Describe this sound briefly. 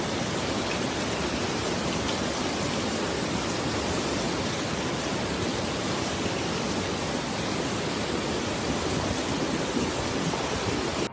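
Rushing floodwater.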